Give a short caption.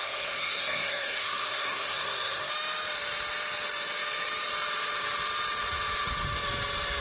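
Handheld plastic extrusion welder working on the geomembrane around a PVC pipe. Its motor whirs in two short runs that speed up and slow down, falls quiet.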